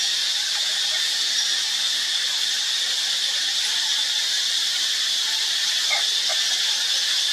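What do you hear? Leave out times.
Steady high-pitched drone of insects, unbroken and even in level.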